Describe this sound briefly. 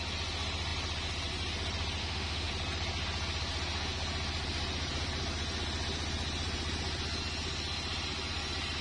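Large sawmill band saw running steadily, ripping sengon (albizia) wood into battens: a constant machine drone with a low hum under a broad hiss.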